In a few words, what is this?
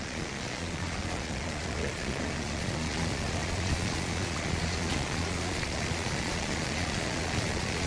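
water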